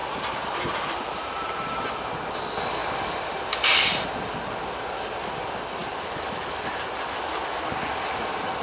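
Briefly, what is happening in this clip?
Freight train rolling slowly past, with steady wheel noise and repeated clicks over the rail joints.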